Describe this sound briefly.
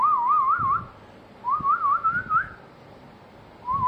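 A person whistling.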